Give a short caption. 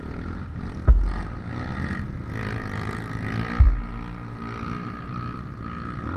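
Dirt bike engine running close by and revving in uneven bursts, broken by several short low thumps.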